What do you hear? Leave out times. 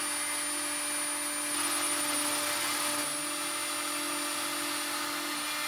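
CNC router spindle with a 2 mm diamond-toothed cutter milling 2 mm fibreglass (GFK) plate, together with the dust-extraction vacuum drawing through the brush shroud.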